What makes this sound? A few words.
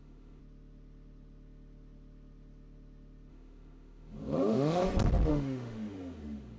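car exhaust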